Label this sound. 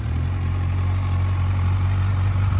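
motorcycle engine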